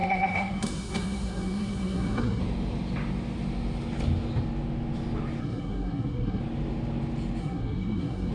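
Door-closing warning chime on a Siemens C651 metro train: rapid pulsing two-tone beeps for about a second and a half, then a short hiss as the doors shut about a second in. After that, the train's steady equipment hum while it stands with its doors closed.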